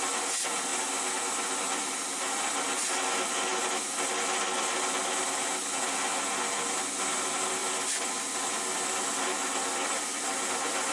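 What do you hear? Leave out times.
Milling machine running.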